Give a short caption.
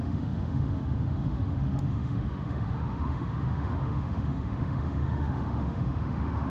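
A local bus driving along a road, heard from inside the cabin: a steady low rumble of engine and road noise.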